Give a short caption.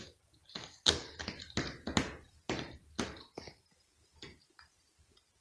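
A cat's claws and paws scratching and scuffing on a rug as it rolls and kicks at a toy mouse.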